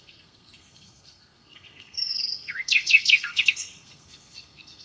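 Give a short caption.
Common nightingale singing.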